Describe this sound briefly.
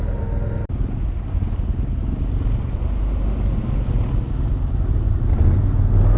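ATV engine running hard and revving up and down while the machine ploughs through deep mud.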